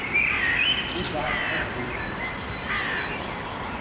August-Bebel-Straße 12, 06108 Halle (Saale), Deutschland - Saturday early Morning, birds awake, city waking up
A long early morning in the city of Halle, the recording starting at 4:29 and lasting for about 40 minutes. There is the general city hum with a Blackbird dominating over other birds, occasional cars, few people and an airplane.
4 June, 04:29